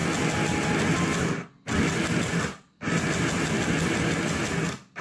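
Mini portable electric sewing machine running and stitching a seam through cotton fabric, in spurts with three short stops. It is sewing a test seam after its upper thread tension dial was loosened.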